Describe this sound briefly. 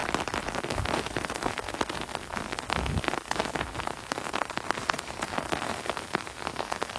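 Steady rain.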